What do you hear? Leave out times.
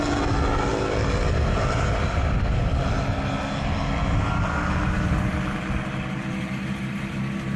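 Kolb ultralight aircraft's engine and propeller at power, growing louder as the plane approaches and passes overhead.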